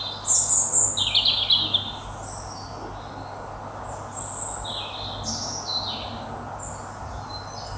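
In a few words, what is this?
songbird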